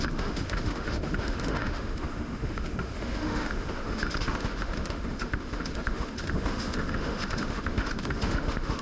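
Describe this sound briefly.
Mountain bike riding fast down a dirt trail: steady wind noise on the microphone, the tyres running over dirt, and the bike rattling and clicking over bumps.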